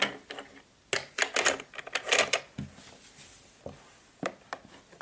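Plastic Fisher-Price Wheelies toy cars and a hinged plastic toy garage door handled on a wooden tabletop: a toy car rolling briefly on the wood, then a run of quick plastic clicks and knocks as the cars and door are moved.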